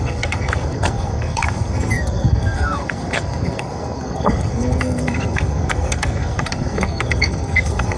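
A couple of short, faint whines from Yorkipoo puppies on leashes, one falling in pitch about two and a half seconds in and one brief one about five seconds in. Behind them are a low steady rumble and a thin, high insect drone.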